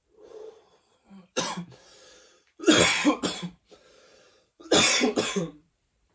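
A man coughing in three bouts: a single cough, then two louder bouts of two or three coughs each. It is the coughing after a dab hit of cannabis concentrate.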